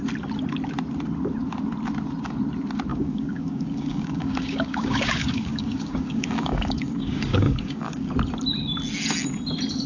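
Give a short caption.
Water moving around a small fishing kayak.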